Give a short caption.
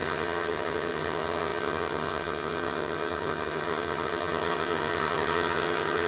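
Sea surf washing against the rocks of an eroded shoreline, a steady rushing noise.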